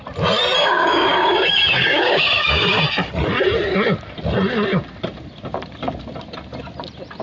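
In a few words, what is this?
horse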